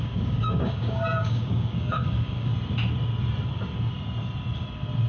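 Class 323 electric multiple unit heard from inside the carriage as it slows on arrival: a steady low running rumble with a few sharp clicks, and a high whine that falls steadily in pitch over the second half, as the train brakes.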